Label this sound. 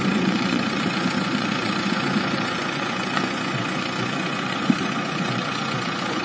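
backhoe loader engine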